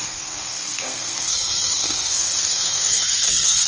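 Steady hiss of a compressed-air vacuum brake bleeder running while motorcycle brakes are bled. It gets louder about one and a half seconds in.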